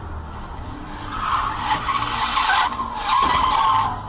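Car tyres skidding: two screeches, the first starting about one and a half seconds in and the second, louder one about three seconds in, over a steady low rumble of road and engine noise.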